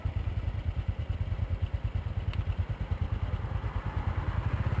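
Small motorcycle engine idling with a steady, fast low pulse that grows a little louder near the end. A single light click about two and a half seconds in.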